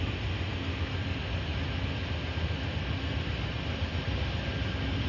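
Amtrak GE Genesis P42DC diesel locomotive running as it pulls a passenger train slowly along a station platform: a steady low rumble with no horn.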